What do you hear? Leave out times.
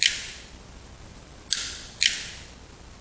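Computer mouse button clicking while menu items are chosen: three pairs of short, sharp clicks.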